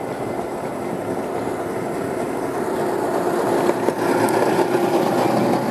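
7½-inch gauge ride-on model locomotive and riding car approaching and passing close by: a steady rumble of wheels on rail that grows louder. There are a few clicks at rail joints around four seconds in, and a steady hum joins in about halfway through.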